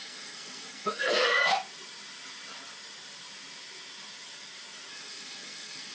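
A person gagging once while brushing their teeth: a single short, loud, cough-like retch about a second in.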